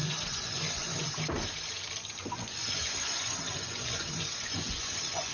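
Water running steadily from a kitchen tap into a sink, easing off briefly about two and a half seconds in. A single sharp knock sounds about one and a half seconds in.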